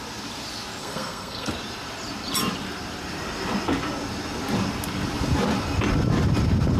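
A steam-hauled passenger train starting to pull away from a station, heard from a carriage window. A string of sharp bursts comes closer together as the train gathers speed, and the rumble of the carriage wheels builds loudly near the end.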